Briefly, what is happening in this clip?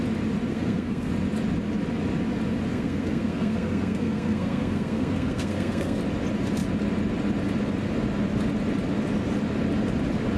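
Airliner cabin noise during takeoff in an Airbus A350-900: Rolls-Royce Trent XWB engines at takeoff power with a heavy low rumble from the runway roll.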